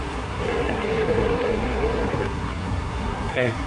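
A telephone ringback tone: one steady beep about two seconds long, starting about half a second in, over a low steady background rumble.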